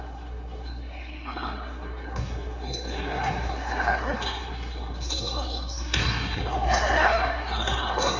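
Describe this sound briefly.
Volleyball rally in a gymnasium.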